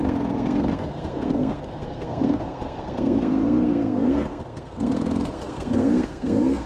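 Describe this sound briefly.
KTM 300 two-stroke dirt bike engine revving up and down in repeated short bursts as the throttle is opened and closed again and again on slow, technical single track.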